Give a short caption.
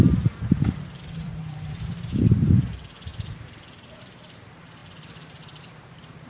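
Insects in summer grass: a low, wavering buzz like a fly passing close to the microphone, over a steady high insect trill.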